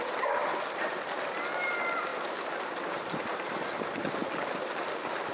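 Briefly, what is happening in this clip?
Footsteps of a large crowd of runners on a wet road, a steady shuffling noise with faint individual footfalls.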